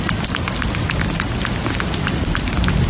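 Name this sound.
kitten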